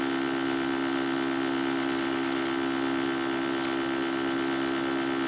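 Stepper motor of a DIY Arduino/grbl-driven camera slider energised and stepping at a very slow time-lapse speed, giving a steady electrical hum of a few constant tones.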